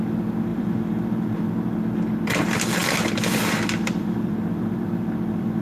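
Plastic bag of shredded cheddar crinkling for about a second and a half near the middle as cheese is taken from it, over a steady low hum.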